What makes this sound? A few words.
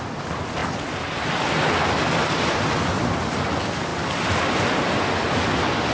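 ocean waves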